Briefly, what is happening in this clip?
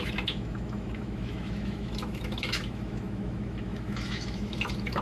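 Fresh lemon juice dripping and splashing into a bowl of melted butter as a whole lemon is squeezed by hand, in scattered small drops, over a steady low hum.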